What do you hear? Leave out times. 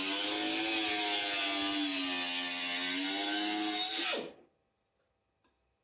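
Pneumatic cut-off wheel cutting through a Corvette's firewall: a loud, high whine with a bright hiss, its pitch sagging and recovering as the disc bites into the metal.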